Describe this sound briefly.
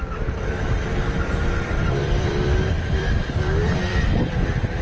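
Several 50cc moped engines running under way.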